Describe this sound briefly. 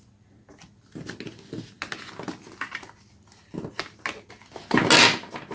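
Stiff photo postcards being handled.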